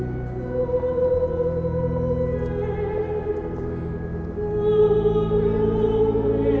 Duomo di Catania, Piazza Duomo, 95121 Catania CT, Italia (latitude: 37.50238 longitude: 15.08786)
si canta per lottava di S. Agata
Italia, European Union